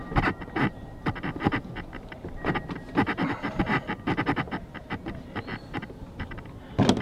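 Irregular taps, knocks and faint clanks from an aluminium extension ladder being climbed, with two louder knocks near the end.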